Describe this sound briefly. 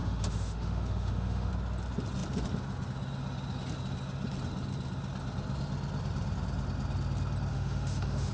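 Scania 164L's 16-litre V8, running through a loud modified exhaust, heard from inside the cab as the truck pulls through town.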